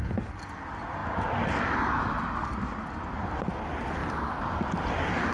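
Vehicles passing by: a broad rush of noise swells and falls away about one and a half seconds in, and a second pass builds near the end, with a few scattered knocks.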